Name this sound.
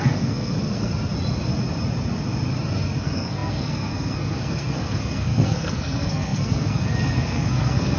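traffic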